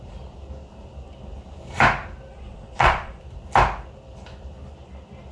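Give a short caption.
Kitchen knife chopping carrots on a wooden cutting board: about five separate, unevenly spaced knocks of the blade striking the board.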